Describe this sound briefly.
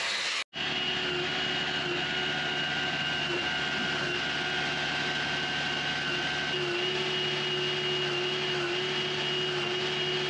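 Tire service truck's engine and equipment running steadily beside a tractor, a hum with a steady high whine that dips slightly now and then.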